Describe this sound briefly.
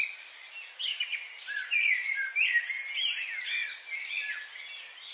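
Many birds chirping and singing together in short, high, overlapping calls, over a faint steady high hiss.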